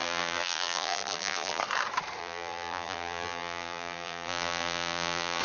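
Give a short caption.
Car engine running slowly as its tyre rolls over plastic toys.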